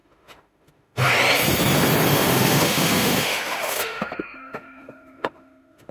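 Miter saw cutting through a wooden board at a 45-degree setting. The cut starts abruptly about a second in, runs steadily for about two and a half seconds, then dies away. A faint steady tone and a few light clicks follow.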